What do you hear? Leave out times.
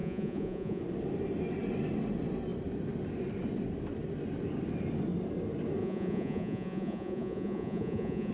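A CSX double-stack intermodal freight train passing close by: a loud, steady rumble of wheels on rail.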